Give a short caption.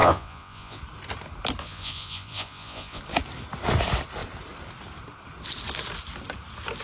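Scattered sharp snaps and cracks of bamboo as young shoots are broken off by hand among dry stems, with lighter crackling of dry stalks and leaf litter between them.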